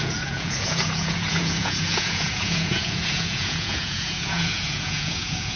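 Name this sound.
rooster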